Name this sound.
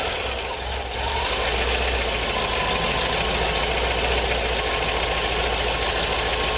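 car engine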